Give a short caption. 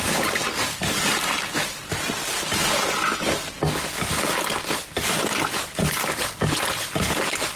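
Hands squeezing, kneading and pulling apart a fluffy slime, giving a dense run of irregular crackles, pops and squishes.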